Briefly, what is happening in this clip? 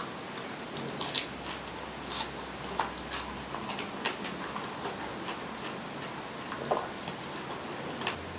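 Close-miked eating sounds: a person biting and chewing food, with irregular, scattered mouth clicks and smacks.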